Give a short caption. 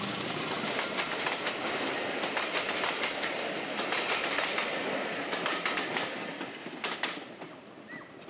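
Class 50 diesel locomotive 50 015 'Valiant' passing at speed with a train of coaches.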